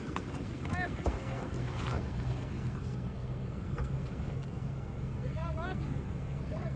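Lexus GX460's V8 engine running at low revs with a steady low hum as the SUV crawls slowly over rock ledges.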